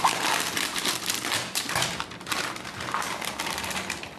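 Scissors snipping open a crinkly foil-lined plastic snack packet, a quick run of clicks and crackles. The clicks thin out as the wrapper rustles and the puffed snack rings are tipped out onto a plate.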